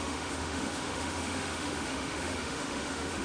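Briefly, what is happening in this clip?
Stir-fried mixed vegetables and tofu sizzling in a hot wok: a steady hiss with a few faint crackles, over a constant low hum.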